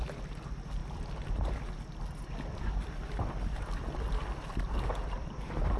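Wind rumbling on the microphone and water noise as a kayak moves along a river, with a sharper swish every second or two.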